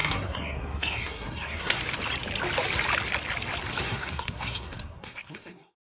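Double-bladed kayak paddle strokes splashing and dripping in river water, with water lapping around the hull over a low steady rumble. The sound fades out about five and a half seconds in.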